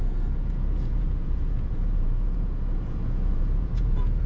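A motor vehicle running steadily with a heavy low rumble, heard while travelling.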